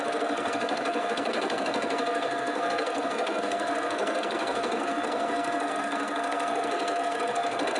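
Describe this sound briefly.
Simplicity 12-needle Deluxe felting machine running steadily with an even hum, its needles punching wool into a soft backing.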